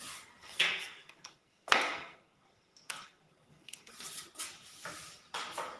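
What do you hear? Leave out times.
A hand tool scraping and rubbing wet skim coat across a plastered pillar in short, irregular strokes, several of them sharp and loud.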